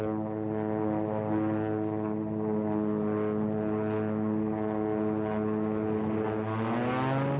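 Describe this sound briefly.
Propeller-driven biplane engine droning steadily in flight.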